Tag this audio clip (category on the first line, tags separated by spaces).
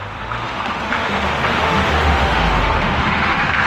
Sound effects > Vehicles
car combustionengine driving